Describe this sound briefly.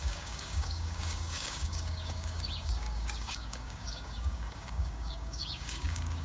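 Dry leaves and twigs rustling and crackling as hands work through a bush and gather eggs onto a large leaf, with scattered sharp clicks over a steady low rumble.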